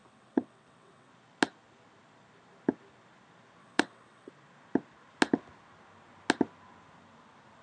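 Computer mouse clicking: single sharp clicks about a second apart, then two quick double-clicks near the end.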